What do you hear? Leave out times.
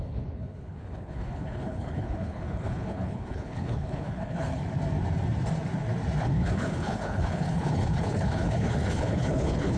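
ATM Class 1500 tram running on its rails, with wheels rattling over the track and a steady whine over the rumble.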